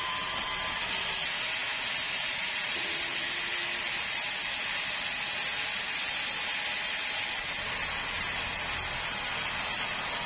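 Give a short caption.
Sawmill band saw cutting lengthwise through a large keruing log: a steady hiss of sawing over the machine's running, with a thin whine that comes and goes.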